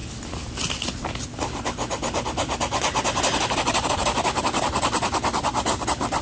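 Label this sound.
pencil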